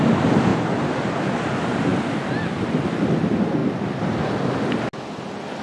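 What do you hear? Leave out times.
Ocean surf washing onto a beach, mixed with wind.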